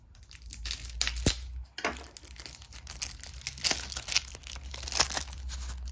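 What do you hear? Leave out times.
Cellophane wrap being torn and crinkled off a deck of playing cards.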